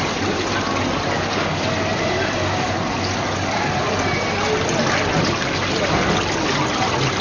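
Water trickling and splashing steadily into live-crab display tanks from their circulation tubes.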